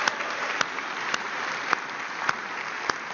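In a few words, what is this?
applause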